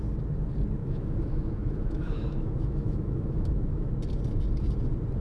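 Steady road and engine noise heard inside a moving Lexus's cabin: a low, even rumble, with a few faint clicks in the second half.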